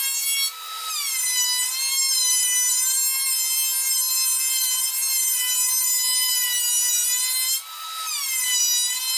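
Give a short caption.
Thickness planer running with a rough-sawn pine board feeding through, its motor giving a steady whine under the cut.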